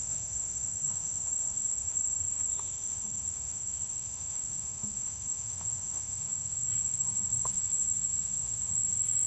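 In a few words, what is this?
insects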